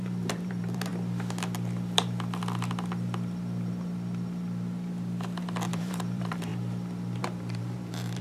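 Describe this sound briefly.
Light rustles and scattered clicks from hands peeling and pressing Velcro adhesive speaker pads onto the inside of a Schuberth C3 motorcycle helmet shell.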